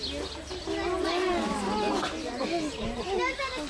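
Chatter of several voices talking over one another, children among them, loudest in the middle.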